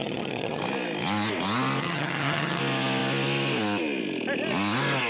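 Chainsaw engine idling, then revved up to full throttle about a second in and held for about two seconds before dropping back, with a second short rev near the end.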